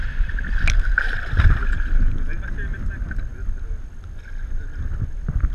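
Water sloshing and splashing around a hooked wels catfish at the surface beside a boat, heard as a low, uneven rumble through a camera housing at the waterline, with a few sharp clicks and a steady high hum running underneath.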